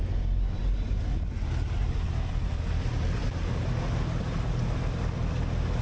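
Cruise boat's engine running steadily under way, a low even drone. About a second in, a rush of wind and water joins it as the open deck is reached.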